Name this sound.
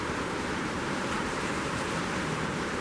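river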